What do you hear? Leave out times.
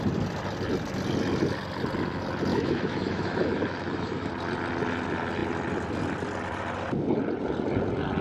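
Single-engine propeller plane, a high-wing Cessna, droning steadily past overhead.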